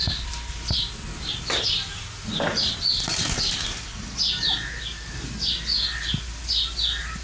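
Parakeets chirping in short, high, repeated calls, with a few sharp clicks, the loudest about three seconds in, as they move about on a wire cage.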